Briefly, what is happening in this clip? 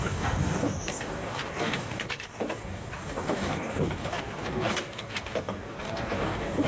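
Translohr rubber-tyred tram passing close by while rounding a curve on its central guide rail.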